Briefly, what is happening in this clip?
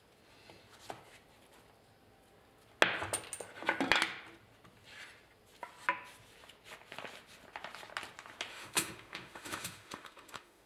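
Irregular metallic clinks and taps of a steel hand tool working on a jointer's cutterhead and knives, as the knives are adjusted.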